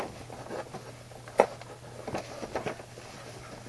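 Hands rummaging in a cardboard box of packed items: soft rustling and small knocks of packaging, with one sharp click about a second in, over a steady low hum.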